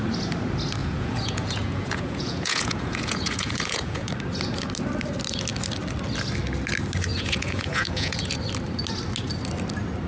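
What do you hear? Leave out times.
Kinder Joy egg packaging being unwrapped by hand: the foil seal peeled off a plastic capsule half and a small toy wrapper crinkled and torn open, in scattered sharp clicks and crackles.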